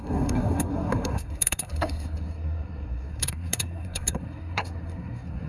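Hand ratchet with a 7 mm socket tightening small ignition control module screws: scattered sharp metallic clicks and clinks, some in quick clusters, over a low steady hum.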